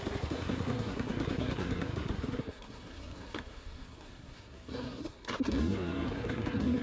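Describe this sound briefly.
Off-road motorcycle engine running steadily under throttle while ridden.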